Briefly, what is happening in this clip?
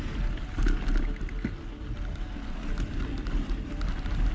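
Mountain bike riding over packed snow on unstudded tyres: wind buffeting the camera microphone as a constant low rumble, with tyre noise and scattered small rattles and knocks from the bike.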